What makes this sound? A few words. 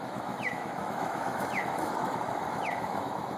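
chirp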